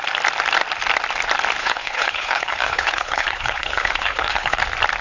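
Audience applauding, with many hands clapping steadily throughout.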